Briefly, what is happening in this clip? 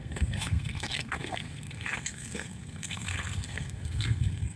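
Water sloshing in a handheld plastic bottle, with scattered clicks and crackles of the plastic being handled. The water is for pouring with calcium carbide into a rat burrow.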